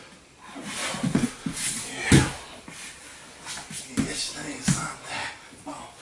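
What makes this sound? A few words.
mat impacts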